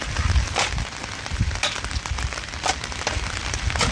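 Four sharp knocks about a second apart, over a low rumble.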